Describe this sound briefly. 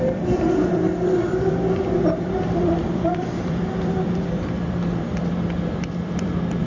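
SEPTA Kawasaki trolley running slowly past close by, with a steady electrical hum, wheels ticking over the rail joints, and wavering wheel squeal on the curve.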